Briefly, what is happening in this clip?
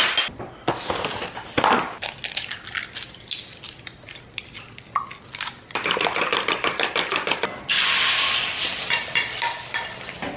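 Kitchen prep of eggs: a ceramic bowl and a fork clink and knock against each other.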